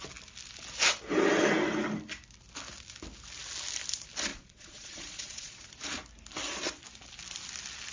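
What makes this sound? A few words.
slime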